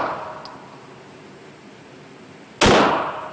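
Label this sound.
handgun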